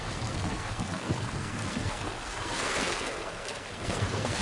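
Fast, shallow river water rushing steadily.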